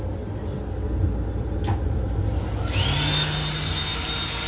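Sensor-operated sink faucet in a railcar restroom starting up about three seconds in. A motor whine climbs quickly to a steady high pitch over a low hum, and water hisses into the basin, all over the steady rumble of the moving train.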